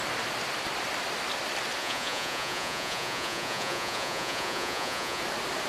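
Steady faint hiss of outdoor background noise, even throughout with no distinct events.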